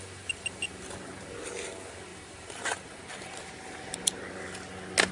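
A steady low hum that swells near the end, with three faint short high beeps about half a second in and a few sharp clicks scattered through.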